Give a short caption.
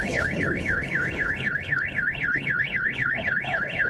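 Car alarm going off.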